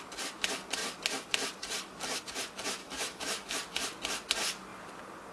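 320-grit sandpaper folded over the end of a thin insulated antenna wire, drawn back and forth to sand off the insulation down to the copper: quick scratchy strokes, about three a second, that stop about five seconds in.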